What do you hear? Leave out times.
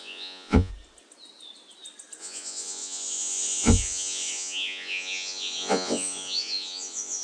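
Songbirds chirping and trilling steadily.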